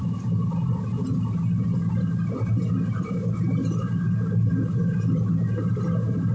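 Combine harvester running steadily while picking corn, heard from the cab: a constant low engine and machinery hum with a fainter steady high whine.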